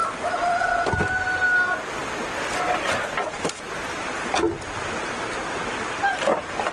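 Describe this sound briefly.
Chickens clucking.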